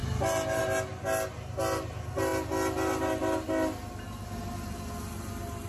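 CSX diesel locomotive horn sounding several tones at once: a few short blasts, then one longer blast that stops about four seconds in. Under it runs the low, steady rumble of the passing locomotive and train.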